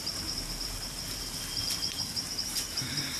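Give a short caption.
Animal chorus: frogs croaking over a steady high, insect-like trill.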